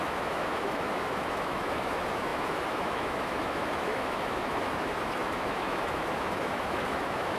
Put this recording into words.
river, Stream sound, Zoom H2n MS+XY